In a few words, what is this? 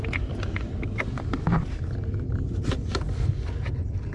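plastic caps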